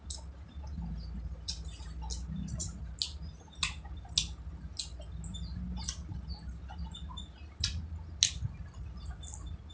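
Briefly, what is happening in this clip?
Close-up eating sounds of rice and chicken eaten by hand.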